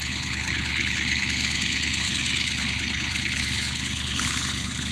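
An engine running steadily, a constant low drone, with a steady hiss above it.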